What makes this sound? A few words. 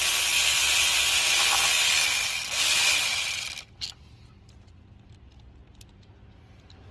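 power tool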